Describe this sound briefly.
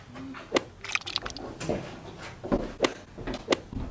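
A hammer striking a wooden board to fix it over a window.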